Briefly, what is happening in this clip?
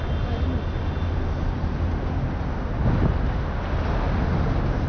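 Street traffic at a busy city intersection: cars, taxis and a city bus driving past, with a steady low engine hum under the noise of tyres and engines.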